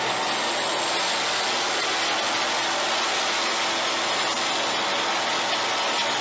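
Freightliner truck's Detroit diesel engine running at a steady, unchanging pitch as its drive wheels spin in a burnout, over a dense hiss of spinning tyres.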